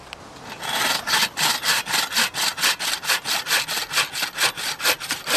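Small hand saw cutting through a dead birch branch in quick, even strokes, about five a second, starting about half a second in and stopping just before the end.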